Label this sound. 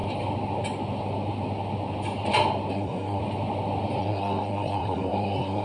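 machine hum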